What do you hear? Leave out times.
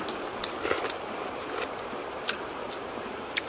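A steady rush of flowing river water, with scattered sharp clicks and smacks of eating as grilled fish is picked apart by hand and chewed.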